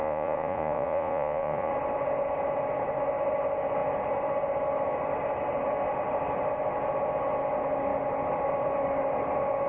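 Electric mixer running at a steady speed with a constant motor whine, its beater whisking buffer solution into a thick liquid insect diet in a glass beaker.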